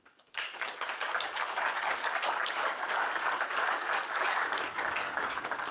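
Audience applauding, breaking out suddenly about half a second in and dying away near the end.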